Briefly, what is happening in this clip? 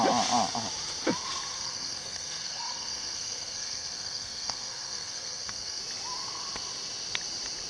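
Rainforest insects droning steadily at a high pitch.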